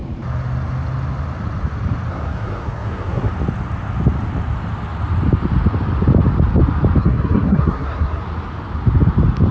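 Outdoor air noise with a steady low hum, broken from about three and a half seconds in by irregular low buffeting rumbles as wind hits the phone's microphone, loudest around five and a half to six and a half seconds in and again near the end.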